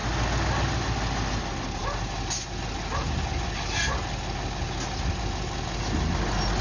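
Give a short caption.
Heavy-equipment diesel engine running steadily, from the bulldozer or dump trucks at work.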